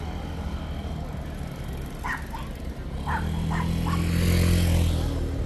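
A motor vehicle's engine running and passing close by, growing louder past the middle and dropping away sharply near the end. A dog gives a few short, sharp barks over it.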